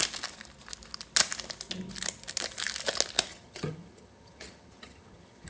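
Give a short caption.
Thin clear plastic packaging crinkling and crackling in quick bursts as a block of soft modelling clay is peeled out of its tub and wrapper.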